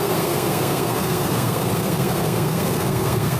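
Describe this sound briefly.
Boeing 747 jet engines heard from inside the cabin, a steady whine with a broad rushing noise.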